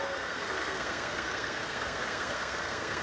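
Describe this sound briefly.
Diesel locomotive 1806 (CFL, 1963) idling steadily at a distance, with a constant hiss over its engine note.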